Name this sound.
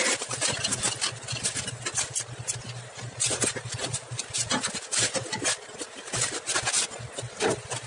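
metalwork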